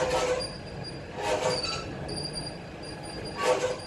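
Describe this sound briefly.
ET2M electric multiple unit heard from inside the passenger car while running.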